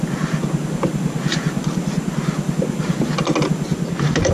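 Small bench vise clamping a shotgun receiver: light metal clicks and rattles as the vise's sliding T-handle is turned and the gun shifts in the jaws, in a few short clusters, the loudest about three and a half seconds in and near the end.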